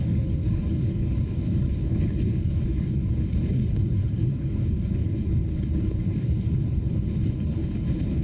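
Steady low rumble of an airliner's engines and airflow heard inside the passenger cabin during the descent to land.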